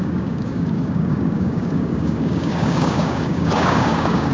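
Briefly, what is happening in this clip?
A steady rushing noise, like surf or wind, that swells briefly a few times.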